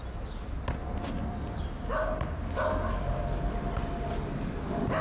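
A football kicked up repeatedly with one foot in a juggling drill: sharp, irregular thuds of foot on ball, roughly a second apart. A dog barks a few times.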